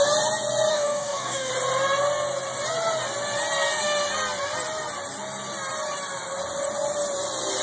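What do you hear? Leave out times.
Electric motors and propellers of a V-tail multirotor in flight, a whine of several tones whose pitch keeps wavering up and down as the flight controller varies each motor's speed. The front motors swing 11-inch two-bladed props and the rear pair 7-inch three-bladed props.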